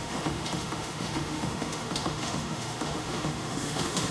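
A utensil stirring a runny lemon mixture in a bowl by hand, with irregular light knocks against the bowl.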